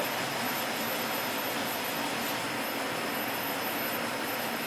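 Steady, even rush of air from kitchen ventilation fans, with a faint high whine.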